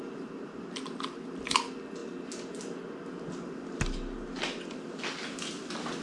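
A greyhound crunching and chewing a crispy baked bacon, cream cheese and bread treat, with sharp irregular crunches. A thump comes about four seconds in, followed by more clicks as the dog walks off across the tile floor.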